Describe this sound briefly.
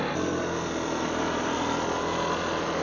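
Small motor scooter engine running, getting louder as it comes closer. After an abrupt break it carries on running and slowly fades as the scooter rides away.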